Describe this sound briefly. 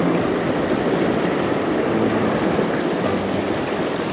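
River water running steadily over a shallow riffle, an even rushing noise.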